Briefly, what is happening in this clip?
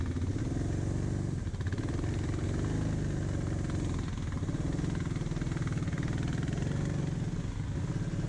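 Quad bike engine running under throttle on a muddy trail, the revs dipping and climbing again several times as the rider eases off and accelerates.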